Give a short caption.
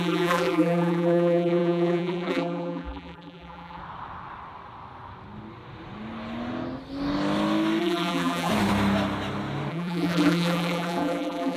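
Tuned cars, among them a Volkswagen Scirocco, an Audi S3 and a Mk5 Golf R32 with its 3.2 VR6, accelerating hard away one after another, engines revving up through the gears with the pitch climbing and dropping at each upshift.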